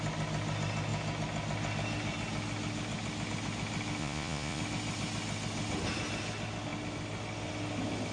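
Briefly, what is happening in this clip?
Kotec plate beveling machine running: a steady mechanical drone with a low hum and a steady higher tone.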